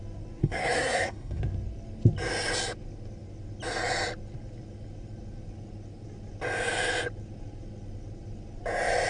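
Barn owl nestlings' begging calls: a series of about six harsh, hissing rasps, each about half a second long, coming every one to two seconds.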